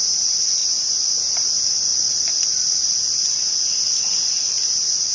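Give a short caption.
Steady high-pitched insect chorus of a tropical rainforest, a shrill continuous trilling.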